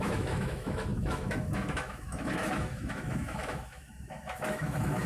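Diesel engines of a SANY excavator and a Hino 300 dump truck running, with scattered knocks and scrapes as the excavator bucket digs into rock and soil.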